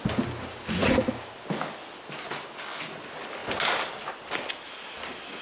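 People walking into a room: scattered footsteps, soft knocks and rustles, with the loudest knock about a second in.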